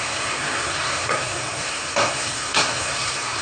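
Vegetables and tofu sizzling in a hot nonstick wok as they are stirred and tossed with a wooden spatula, which knocks sharply against the pan a few times in the second half.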